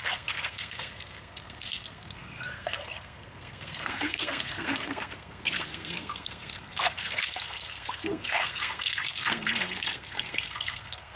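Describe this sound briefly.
Water trickling, dripping and splashing as a freshly cut green bamboo tube is rinsed out: water poured into and over the tube runs off it in uneven spatters.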